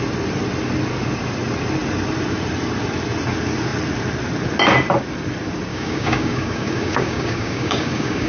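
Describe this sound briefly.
A wooden spoon stirs ground beef and tomato sauce in a pan, knocking against the pan now and then.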